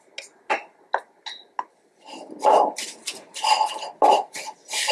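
A spatula scraping condensed milk out of a small bowl with a few light taps, then stirring a stiff mixture of desiccated coconut, icing sugar and condensed milk in a ceramic mixing bowl, scraping and knocking against the bowl in uneven strokes that grow louder from about halfway.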